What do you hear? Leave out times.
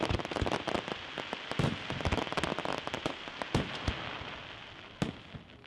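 Aerial fireworks shells bursting in quick succession, with many sharp bangs over a dense crackle.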